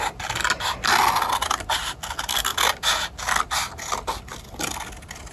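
Scissors snipping through black paper, a faint, irregular run of short cuts as a paper bird is cut out.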